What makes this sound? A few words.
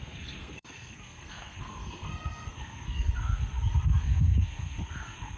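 rooster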